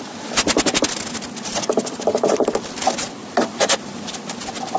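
Fingers and palms spreading mineral oil over a wooden cutting board: faint wet patting and rubbing in quick little taps, with one sharper click about three and a half seconds in.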